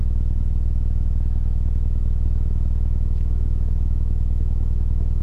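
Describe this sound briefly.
A steady low hum, made of several even low tones, running unchanged throughout.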